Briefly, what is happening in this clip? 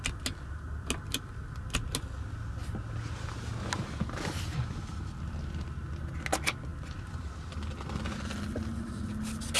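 Scattered sharp clicks and a brief rustle from interior fittings being handled in an SUV's rear cabin, over a steady low hum.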